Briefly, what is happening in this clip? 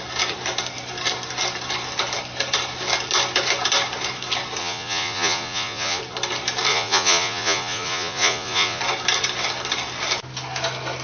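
Hand brace turning an auger bit to bore a hole into a softwood workbench top: a fast, continuous ticking and crunching as the bit cuts into the wood.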